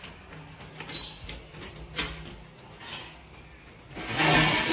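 A few light taps and knocks, then a loud scraping rush about four seconds in, as a wall panel is pushed and slid into place against its frame.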